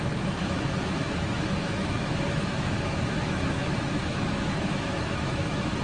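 A steady low hum with hiss, even throughout and without distinct clinks or knocks.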